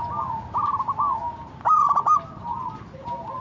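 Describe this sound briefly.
Zebra dove (perkutut) singing persistently.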